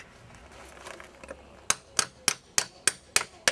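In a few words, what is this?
hammer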